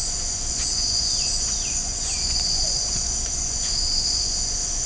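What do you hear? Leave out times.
Rainforest insect chorus.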